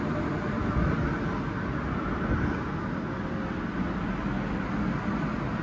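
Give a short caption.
Tunnel car wash equipment running: a steady loud rush of air and machinery.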